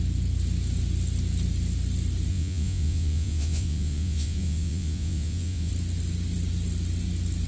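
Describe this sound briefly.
Steady low electrical hum with hiss in the recording chain, broken by a handful of isolated sharp clicks from a computer mouse.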